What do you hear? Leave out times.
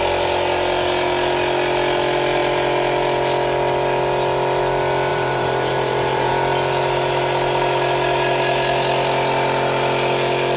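Electric air compressor feeding an airbrush, its motor running steadily with a loud, even drone that can drown out a voice.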